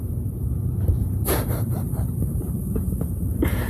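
Low steady hum of the recording's room tone, with a faint short rush of noise about one and a half seconds in and a soft click near the end.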